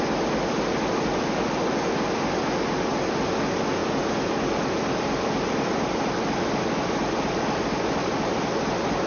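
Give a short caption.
Steady din of a ship's engine room at work: large diesel engines and electric pump motors running together in one dense, even noise.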